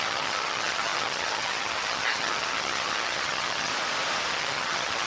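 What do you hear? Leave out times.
Heavy rain falling steadily, an even hiss that does not let up.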